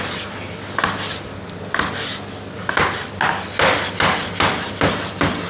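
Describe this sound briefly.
Large knife chopping through a floured roll of fresh pasta dough onto a wooden board, cutting tagliatelle.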